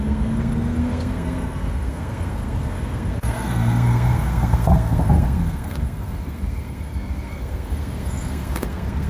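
Street traffic, then a BMW coupe accelerating past, its engine sound building to a peak about four and a half seconds in, with a short sharp spike at the peak, before fading back into the traffic.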